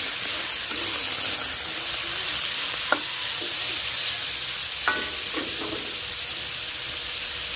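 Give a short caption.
Raw beef pieces sizzling in hot oil in an aluminium wok as they start to sear, stirred with a nylon spatula that scrapes and knocks against the pan now and then.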